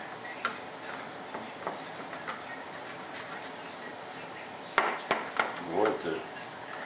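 Paste wax being rubbed by hand into an epoxy mold, a steady scrubbing on the hard mold surface, with a few sharp knocks about five seconds in and again near the end.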